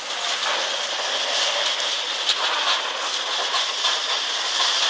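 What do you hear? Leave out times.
Demolition excavators breaking up a concrete building: a steady hiss of machinery.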